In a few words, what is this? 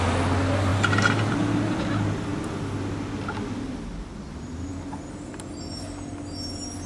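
truck engine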